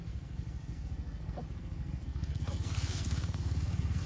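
A small engine running with a steady, pulsing low rumble that gets louder about two and a half seconds in, with a rustling hiss and a few faint clicks over it.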